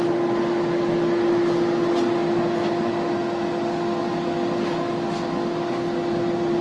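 Suction motor of a bowl-refacing lathe's vacuum chuck running with a steady hum and one clear held tone, holding the lawn bowl in place on the chuck.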